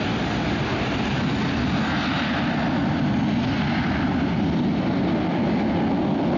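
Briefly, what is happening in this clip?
Airbus A320 jet engines running at taxi power as the airliner rolls past: a loud, steady engine noise that holds its level throughout.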